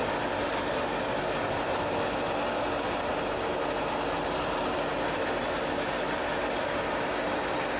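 Francis turbine test rig running under brake load: a loud, steady hum of the supply pump and the water driving the turbine, with a few steady tones in it.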